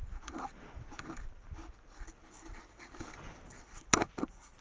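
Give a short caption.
An elk's coat rubbing and brushing against a trail camera's housing at close range.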